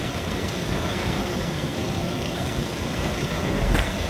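Low, steady outdoor rumble like idling road traffic, with a single sharp click and a low thump about four seconds in.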